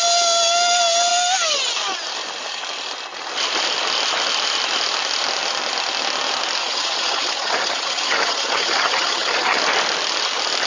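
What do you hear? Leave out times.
Two-stroke chainsaw powerhead driving the M6 Turbosawmill's circular blade.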